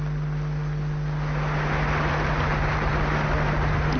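Steady low electrical hum from the microphone and sound system, under a faint wash of open-air crowd noise that grows a little louder from about halfway through.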